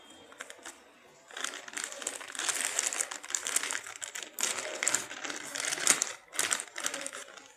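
Plastic courier bag crinkling as it is handled and pulled open by hand. It starts about one and a half seconds in and comes in irregular bursts with brief pauses.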